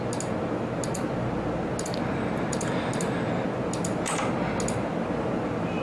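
Computer mouse and keyboard clicking: scattered light clicks, often in pairs, every half second or so, with one louder click about four seconds in. A brief high tone sounds near the end.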